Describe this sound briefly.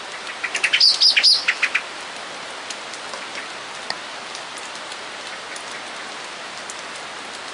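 Steady rain hiss with scattered drop ticks.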